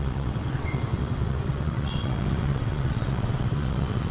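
Motorcycle on the move: a steady, heavy low rumble of wind and engine on the rider's microphone, with road noise over it.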